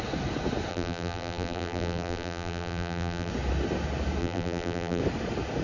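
Nissan Fairlady Z (Z34) driving: a steady low rumble of engine and road noise.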